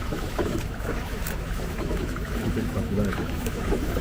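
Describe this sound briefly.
Rowboat on calm river water: oars dipping and water splashing and lapping, with a few small knocks, over a steady low wind rumble on the microphone.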